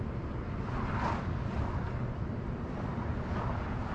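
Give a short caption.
Distant road traffic: a steady low rumble.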